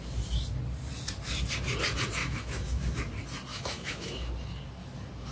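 Tip of a liquid glue bottle drawn back and forth across cardstock, a faint scratchy rubbing in many short strokes from about half a second in until near the end.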